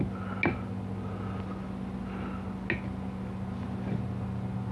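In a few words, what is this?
transmission parts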